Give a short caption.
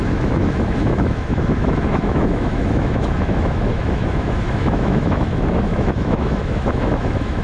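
Steady wind noise rushing over a racing cyclist's camera microphone at race speed.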